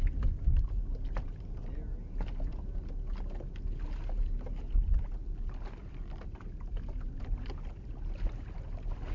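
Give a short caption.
Strong wind rumbling and buffeting on the microphone in gusts, over choppy water slapping against the boat.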